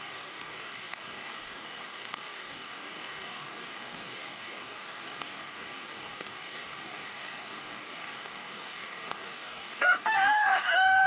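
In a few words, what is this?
rooster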